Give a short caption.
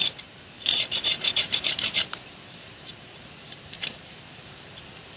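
Knife blade scraping the scales off a black pomfret in quick strokes.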